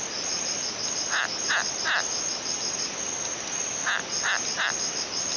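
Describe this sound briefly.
Land hermit crab stridulating, a 'gyuu gyuu' sound made by rubbing its inner legs against the inside of its shell.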